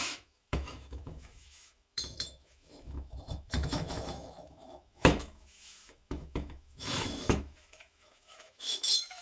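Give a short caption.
Irregular bursts of scraping and rubbing with light metallic clinks, as metal parts are worked and handled by hand, several starting with a sharp knock.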